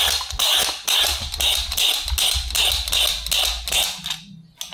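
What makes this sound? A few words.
vegetable peeler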